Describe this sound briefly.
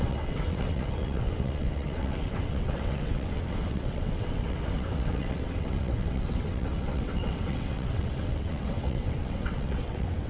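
Container freight train passing through the station: a steady, continuous rumble of the loaded wagons rolling over the track.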